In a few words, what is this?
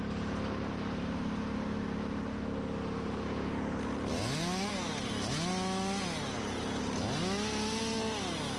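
chainsaw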